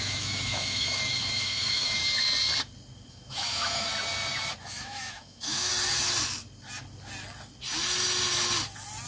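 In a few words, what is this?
RC excavator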